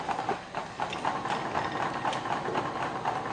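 Goat milking machine running in the milking parlour: a steady hiss with faint, irregular clicks as the milking clusters work and are handled.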